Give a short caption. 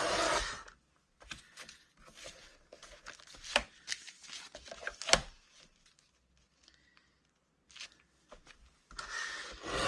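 Paper trimmer cutting through a folded stack of pages to even the edges of a signature.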